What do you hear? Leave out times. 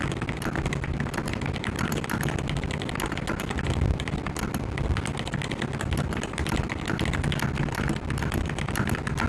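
Continuous fast typing on a GMMK Pro aluminium-cased mechanical keyboard fitted with Everglide Aqua King linear switches: a dense, unbroken stream of keystroke clacks.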